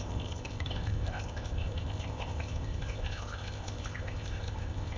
different microphone position. an emergency car appears on the scene.
(geek note: SD702 audio technica BP4025)
Berlin, Germany, 15 March 2012